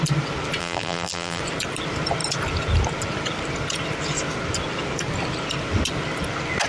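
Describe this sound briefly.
Metal spoon and fork clinking and scraping against a plate of fried rice, with quiet chewing between. The sharp little clicks come irregularly throughout.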